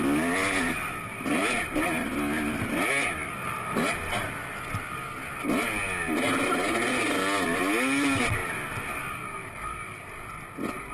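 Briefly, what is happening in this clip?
Dirt bike engine revving up and falling back again and again as it is ridden round a motocross track, with a few short knocks.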